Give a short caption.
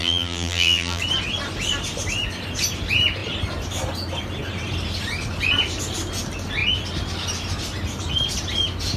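A cage of Java sparrows chirping.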